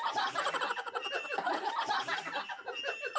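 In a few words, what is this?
laughter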